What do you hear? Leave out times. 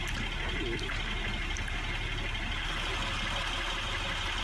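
A car engine idling with a steady low hum.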